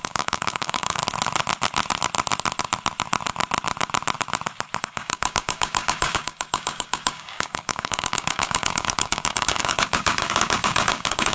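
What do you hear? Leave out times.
Several .303 Vickers machine guns firing together in long, rapid, overlapping bursts, with short lulls a few times.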